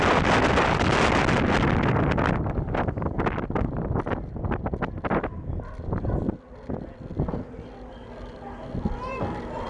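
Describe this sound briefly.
Wind buffeting the microphone of a camera carried on a moving bicycle.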